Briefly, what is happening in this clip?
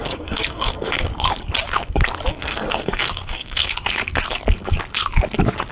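Close-miked chewing and biting of Turkish Ramazan flatbread spread with ajvar: many small sharp clicks in bouts, with short lulls between mouthfuls.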